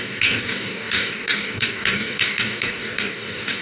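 Chalk clicking and tapping on a chalkboard as words are written: about ten short, sharp clicks at an uneven pace.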